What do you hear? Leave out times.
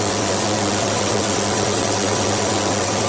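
Steady cabin drone of a WC-130J Super Hercules in flight, its four turboprop engines making a deep hum under a broad hiss.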